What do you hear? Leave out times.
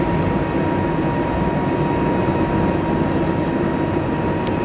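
Accut VTL-10000CNC double-column vertical lathe heavy-cutting a large steel workpiece: a loud, steady machine noise of the rotating table and the tool in the cut.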